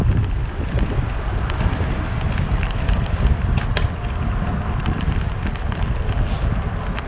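Wind rushing over the microphone of a camera on a moving bicycle's handlebars: a steady low rumble, with a few faint clicks about halfway through.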